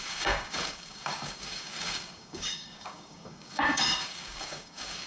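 Plastic bag crinkling around a kitchen scale and the wrapped scale knocking against a marble countertop, a few sharp knocks with the loudest a double clatter about three and a half seconds in.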